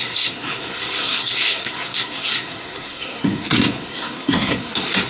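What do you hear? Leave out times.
Wooden cabinet door panel being handled and fitted into a TV cabinet: scattered clicks, taps and knocks of board against board.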